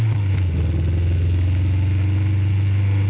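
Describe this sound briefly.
Cruiser motorcycle engine running under way, heard loud and close from its own handlebars.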